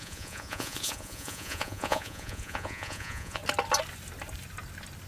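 Bicycles riding over a rough dirt field track: an irregular crackle of small clicks and rattles from tyres and frames over bumps, with a faint low rumble.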